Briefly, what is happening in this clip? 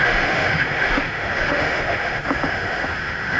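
Wind buffeting the action camera's microphone as a steady rushing noise, with surf washing up on the beach.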